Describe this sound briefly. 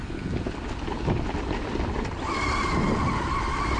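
Whine of a CYC X1 Pro electric mid-drive motor pulling under throttle, rising in pitch as the bike speeds up. It comes in about four pulls and drops out between them as the throttle is let off. Under it runs a steady low rumble of tyres rolling over a dirt trail.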